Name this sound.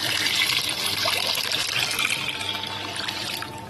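pouring liquid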